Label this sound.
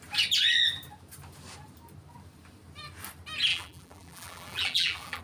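parrot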